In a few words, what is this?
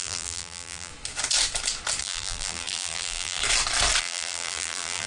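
card pack wrapper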